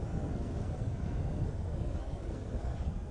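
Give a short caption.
Wind buffeting the microphone over the steady wash of heavy surf breaking on the beach.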